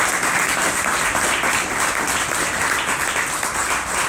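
A congregation applauding, with steady clapping.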